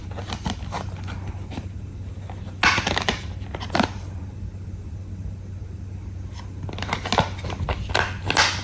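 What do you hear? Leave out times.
Plastic Blu-ray case being handled.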